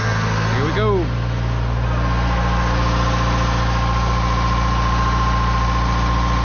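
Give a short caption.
Diesel engines of a Schwing trailer concrete line pump and a ready-mix mixer truck running, a steady drone.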